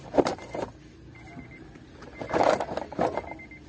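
Hands working car interior trim and floor carpet around the center console: irregular plastic knocks and rustling, busiest about two and a half to three seconds in.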